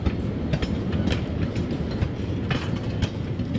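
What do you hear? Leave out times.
A long train of steel peat wagons on a narrow-gauge field railway rolling past, wheels clacking over the rail joints with many sharp metallic clicks and clanks over a steady rumble.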